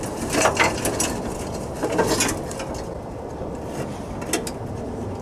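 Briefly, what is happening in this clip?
Metal knocks and clanks from tools working parts off a rusted-out car body.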